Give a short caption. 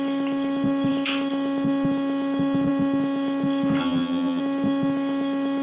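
Steady electrical hum in the recording, a stack of constant tones.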